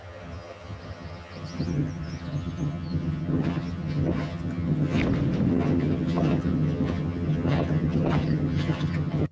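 Wind buffeting the microphone as a low rumble that sets in about one and a half seconds in, with scattered light footsteps on rough grass and stones.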